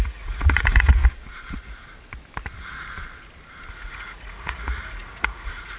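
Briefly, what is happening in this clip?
Wind buffeting a helmet-mounted camera's microphone as a bicycle rides over a rough dirt trail, with frequent sharp rattles and knocks from the bike jolting over bumps.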